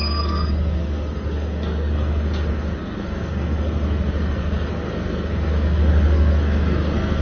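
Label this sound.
diesel train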